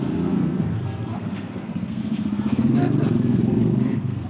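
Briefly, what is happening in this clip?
A motorcycle engine running close by.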